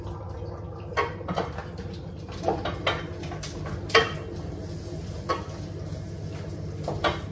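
Cookware clattering: scattered clinks and knocks of utensils and pans against pots on the stove, the loudest about halfway through, over a steady low hum.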